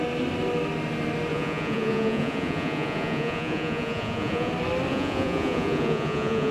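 Claas Torion 1511 wheel loader's diesel engine running steadily under work, its note rising and falling a little as the load changes.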